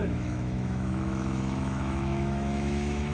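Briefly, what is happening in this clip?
A pulling vehicle's engine running hard under load.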